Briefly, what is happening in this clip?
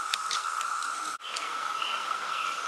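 Outdoor ambience: a steady high-pitched insect drone.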